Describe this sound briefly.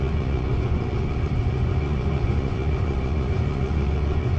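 A Cummins diesel engine runs at a steady, unchanging speed, a constant low drone with no revving.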